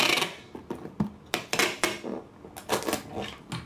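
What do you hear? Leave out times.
Paper, tissue and cardboard rustling and crinkling as a box is packed.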